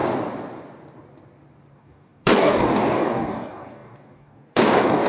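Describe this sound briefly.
Ekol Volga blank-firing pistol firing three 9 mm P.A.K. blank rounds.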